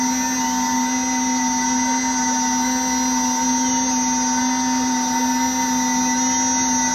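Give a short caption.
2.2 kW CNC router spindle running at speed with a steady whine while the machine works through its toolpath. Faint whines that rise and fall a few times come from the axes speeding up and slowing down.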